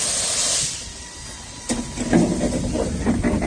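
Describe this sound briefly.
Steam saddle-tank locomotive (1943 Robert Stephenson & Hawthorns, NCB No. 49).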